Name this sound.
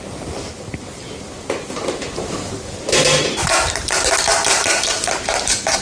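mixing bowl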